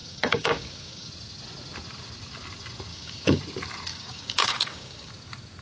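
Short clicks and knocks of fishing gear being handled in a kayak, a plastic fish lip-grip tool among it, in three brief clusters: about half a second in, near the middle, and about four and a half seconds in.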